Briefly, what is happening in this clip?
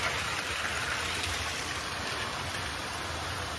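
Several battery-powered Plarail toy trains running at once on blue plastic track: a steady rattling whir of small motors and plastic wheels on the rails, growing louder and softer in stretches.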